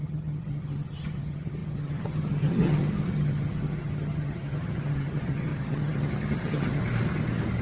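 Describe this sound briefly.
Street traffic: motor vehicles running, a car pulling in and parking close by.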